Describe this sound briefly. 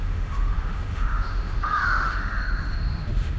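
Birds calling from the park trees.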